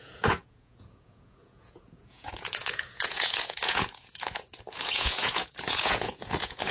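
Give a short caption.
A Magic.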